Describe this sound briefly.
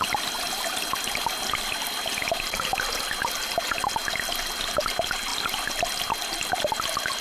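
Small stream flowing, with a steady watery hiss and many irregular small plinks and drips. Two faint steady high-pitched tones sound over it throughout.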